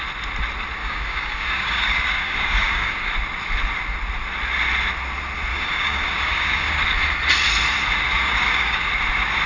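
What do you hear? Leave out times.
Steady rushing noise of a ride on a moving bicycle: wind buffeting the bike-mounted camera's microphone, with low road rumble and a few short knocks.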